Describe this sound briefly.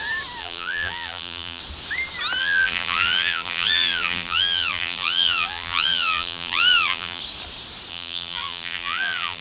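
Newborn kittens mewing.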